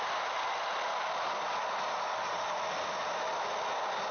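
Freight train of loaded flat wagons rolling past close by, a steady loud noise of steel wheels running on the rails.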